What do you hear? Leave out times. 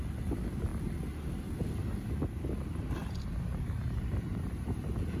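Motorcycles riding along a road: steady engine and road rumble, with wind buffeting the microphone.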